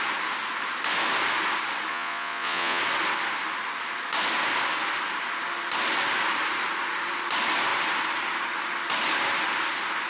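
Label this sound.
forging hammer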